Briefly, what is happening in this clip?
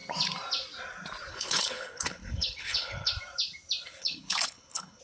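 Cooked rice being scooped by hand from a large metal cooking pot and dropped into a plastic bucket, with soft wet plops and scrapes. Runs of short, high chirps repeat throughout.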